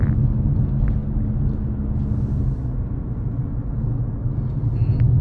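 Engine and road noise inside the cabin of a Chery Tiggo 5x SUV driving a winding hill road: a steady low rumble, with a faint hum that fades out about two and a half seconds in.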